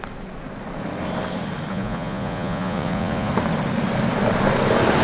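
2017 BMW X3 SUV driving slowly toward the camera on a dirt off-road track: low engine hum and tyre noise on the loose surface grow steadily louder as it comes nearer.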